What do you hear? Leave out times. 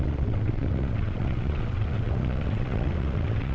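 Suzuki Thunder 250 motorcycle engine idling.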